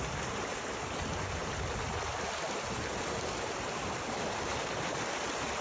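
Shallow river water rushing steadily over stones, churned by a dense run of salmon splashing at the surface as they swim upstream to spawn.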